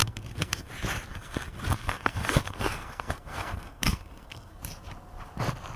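Mercedes-Benz Citaro city bus standing at a stop, a steady low rumble under many irregular crackling clicks and knocks.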